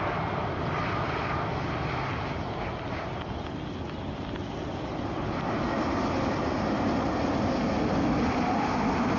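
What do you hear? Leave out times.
Jet noise of an Airbus A380-841 with its four Rolls-Royce Trent 970 engines, landing in rain.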